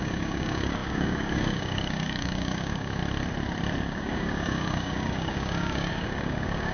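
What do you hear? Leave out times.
Lawn mower engines running steadily under the chatter of a crowd.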